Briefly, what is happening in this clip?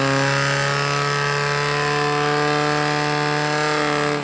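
Portable fire pump engine running flat out at a steady high pitch while it drives water through the attack hoses.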